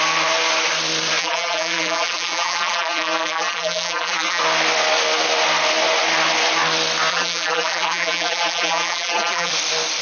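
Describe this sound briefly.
High-pressure washer running steadily, a constant hum under the loud hiss of its water jet blasting barnacles and marine growth off a boat's sterndrive and propeller.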